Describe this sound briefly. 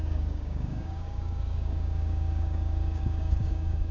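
Forklift engine running with a steady low drone.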